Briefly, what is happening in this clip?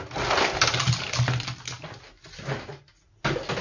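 Hands handling toy play-food pieces, giving irregular taps, clicks and knocks as the pieces are picked up and set down.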